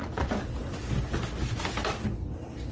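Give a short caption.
Fingers rubbing butter over a disposable aluminium foil baking pan, the thin foil rustling, with a few sharp clicks of the foil.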